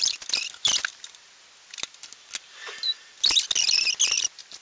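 Hands folding and pressing a fabric scrunchie as it is hot-glued shut: short bursts of scratchy rustling and small clicks, the longest stretch about three and a half seconds in.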